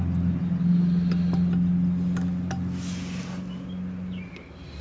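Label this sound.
hum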